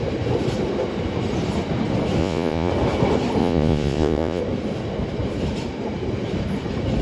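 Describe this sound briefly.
Diesel-hauled freight train passing close by.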